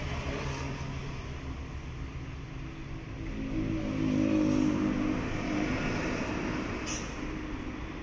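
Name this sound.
forklift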